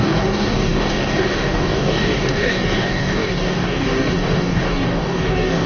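Steady engine and road noise heard from inside a slowly moving vehicle, with a constant low hum under it.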